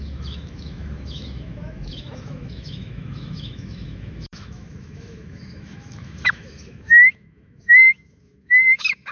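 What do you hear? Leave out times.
Francolins calling.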